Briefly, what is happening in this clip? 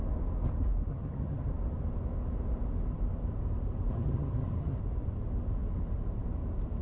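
Car driving, heard from inside the cabin.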